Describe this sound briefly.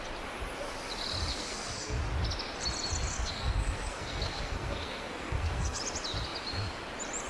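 Several forest birds singing.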